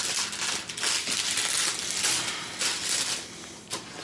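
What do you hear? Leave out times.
Crinkling and rustling of a plastic-covered diamond painting canvas being handled.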